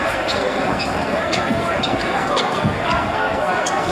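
Basketball being bounced on the court, with scattered sharp knocks, over steady arena crowd noise in a large hall.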